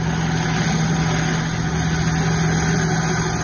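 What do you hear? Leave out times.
Pressure washer running steadily, with the constant hiss of a flat rotary surface cleaner spraying water onto wet limestone paving.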